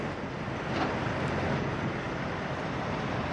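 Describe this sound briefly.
Kenworth semi truck's diesel engine running as it pulls a loaded trailer at low speed, a steady low engine note throughout.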